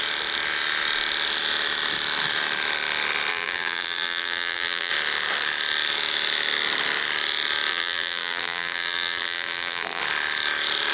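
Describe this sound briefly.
Electric dog grooming clippers running with a steady buzzing hum as they clip a wet terrier coat.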